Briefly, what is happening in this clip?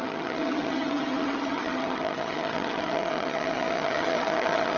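Casaralta double-deck passenger carriages rolling past on the track.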